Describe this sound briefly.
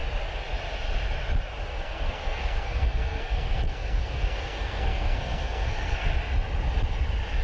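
Airbus A321ceo airliner's CFM56 turbofan engines running.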